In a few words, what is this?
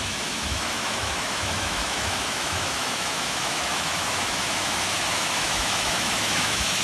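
waterfall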